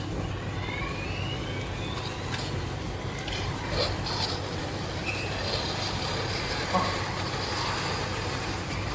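Small electric cargo van driving off almost silently: only a faint electric-motor whine that rises in pitch as it pulls away, over a low steady hum.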